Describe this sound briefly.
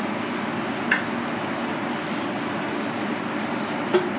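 A kitchen knife slicing through crisp roast duck and knocking on a wooden cutting board.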